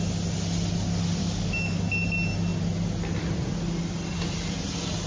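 Short, high touchscreen beeps from the control panel of a QCW300W fiber laser welding machine as its buttons are pressed: one at the start, then a quick run of several about two seconds in. A steady low hum from the running machine sits underneath.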